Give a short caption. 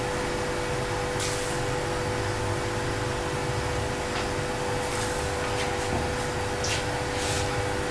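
Steady kitchen background noise: an even hiss with a constant hum and a few faint clicks.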